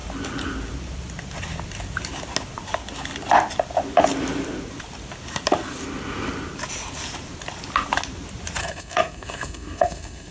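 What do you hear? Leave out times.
Scattered clicks, taps and knocks of an aluminium mid-drive motor housing and its parts being handled and fitted together by hand.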